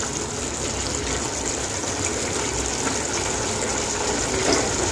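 Yogurt-based cauliflower and pea curry bubbling and sizzling steadily in a kadai over a turned-up gas flame, with a wooden spatula stirring through it as the gravy cooks down.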